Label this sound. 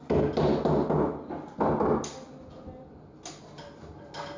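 power screwdriver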